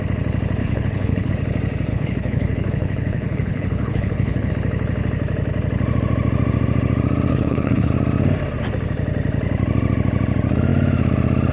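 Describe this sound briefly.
KTM 890 Adventure R's parallel-twin engine pulling the bike along. The engine note rises and falls with the throttle and gear changes.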